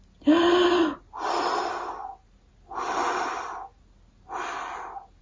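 A woman breathing out hard through her mouth four times, each breath about a second long, the first one voiced.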